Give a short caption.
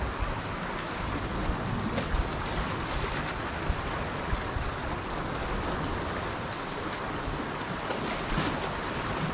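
Sea surf washing steadily against the shore, a continuous hiss of water, with wind gusting and rumbling on the microphone.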